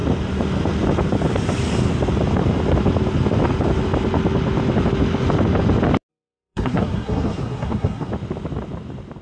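Road and wind noise from a moving vehicle: wind buffets and crackles on the microphone over a steady low hum. The sound drops out for half a second about six and a half seconds in, then fades out near the end.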